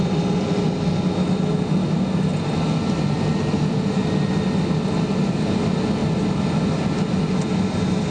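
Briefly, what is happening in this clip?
Steady cabin noise of an Airbus A320-214 taxiing: a low hum of the CFM56 engines and air system.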